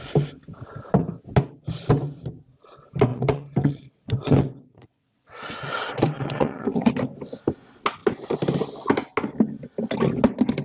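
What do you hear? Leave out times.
Hard saddlebag of a Harley-Davidson Dyna Switchback being fitted back onto its mounts and latched: a run of hard thunks, knocks and clicks, with a couple of short pauses.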